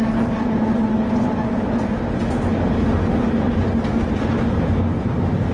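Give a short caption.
Vintage wooden tram running, heard from inside the passenger car: a steady hum over a continuous rumble.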